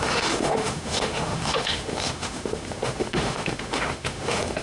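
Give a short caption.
Close-miked eating with the hand: chewing, smacking and crunchy bites of fried chicken and vegetables, with many short clicks.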